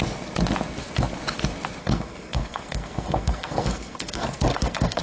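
Fingers and fingernails picking, scratching and tapping at the door of a thin cardboard advent calendar: a run of irregular small clicks and taps, several a second, as he tries to prise open a door that has no tab.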